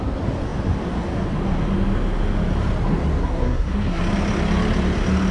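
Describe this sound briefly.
Road traffic passing on a city street.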